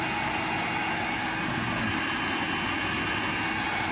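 Steady hum and hiss of running machine-shop machinery, with a faint steady tone through it and no distinct knocks or events.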